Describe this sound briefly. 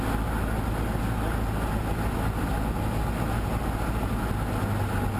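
Piston engine and propeller of a single-engine light aircraft droning steadily, heard inside the cockpit over a constant rush of air on final approach to land.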